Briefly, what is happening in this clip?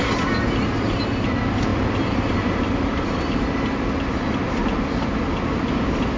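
Steady road and engine noise of a car driving at highway speed, heard from inside the car.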